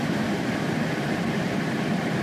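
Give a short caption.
Steady low rumble of a John Deere S680 combine harvester running under load on a steep slope, its drive wheels spinning out.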